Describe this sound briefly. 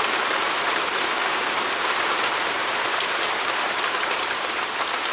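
Rain falling.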